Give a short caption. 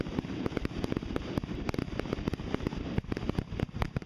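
Fireworks finale barrage.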